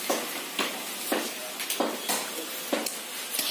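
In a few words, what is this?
meat chopping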